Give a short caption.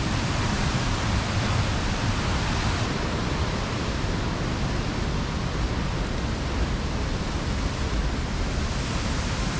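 Large waterfall: a loud, steady rush of falling water that shifts slightly in tone a few times.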